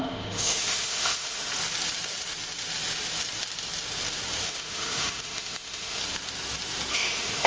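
Shredded red cabbage sizzling faintly in hot oil in a stainless-steel kadai as it is tipped in by hand to be sautéed. The sizzle sets in about half a second in and holds steady.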